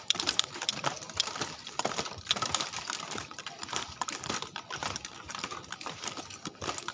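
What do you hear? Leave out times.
Footsteps on a bamboo-slat boardwalk, the loose slats clacking and knocking underfoot in a quick, irregular run of light clicks.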